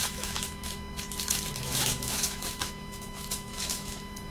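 Trading cards rustling and scraping as gloved hands slide them apart, a run of short irregular crinkles and scrapes.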